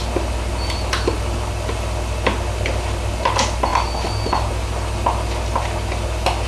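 Spatula scraping and tapping sour cream out of a plastic bowl into a mixing bowl: scattered, irregular soft clicks and taps.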